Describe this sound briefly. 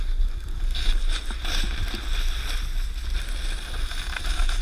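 A snowboard sliding and scraping over snow, a steady hiss with irregular harsher scrapes, over a low wind rumble on the camera's microphone.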